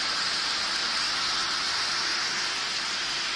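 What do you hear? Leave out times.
Puffed-snack production line running: a steady, even machinery hiss from the extruder line's motors, conveyors and air handling, with faint constant hums underneath.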